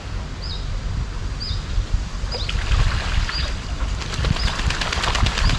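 A waterbird's wings flapping in a rapid run that starts about two and a half seconds in and grows louder. Over it, a small bird repeats a short, falling chirp about once a second, with a low rumble of wind on the microphone that rises near the end.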